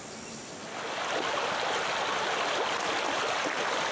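Shallow river running over rocks: a steady rush of water with small splashing ticks that comes in about a second in, after a faint quiet start.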